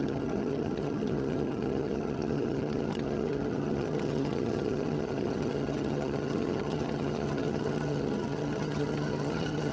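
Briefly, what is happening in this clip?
Cabin noise of a Boeing 717-200 rolling along the runway after landing, heard from a window seat: a steady, loud rumble from its two tail-mounted Rolls-Royce BR715 engines and the roll.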